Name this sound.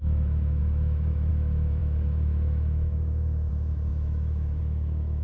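vehicle engine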